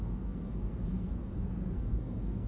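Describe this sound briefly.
Steady low rumble of road and engine noise inside a moving car's cabin.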